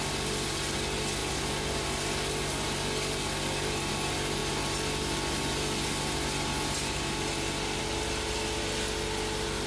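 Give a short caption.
Belt-driven turmeric pulverizer (hammer mill with blower) and its electric motor running at full speed while grinding dried turmeric fingers: a loud, unbroken rush of noise with a constant steady hum.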